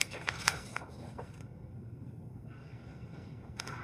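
Crisp rustling and handling noises of a grey fabric item being turned over in the hands: a quick flurry in the first second and a half, then room tone, with one more brief rustle near the end.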